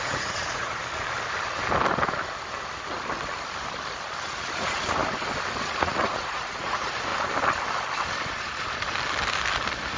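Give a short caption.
Motorbike engine running at steady riding speed, heard from on board, with gusts of wind buffeting the microphone and passing traffic.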